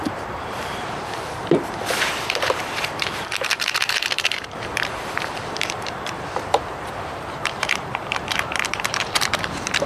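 A single sharp knock on a wooden picnic table about a second in, then crinkling of packaging and scattered light taps and clicks as a paper-lidded cup of instant noodles and cooking gear are handled.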